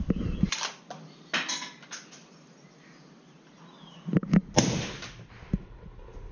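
Rifle fitted with a suppressor firing a few sharp shots from a bench rest, the loudest about two-thirds of the way in. The rifle is being test-fired at a 100 m target to check that it shoots straight.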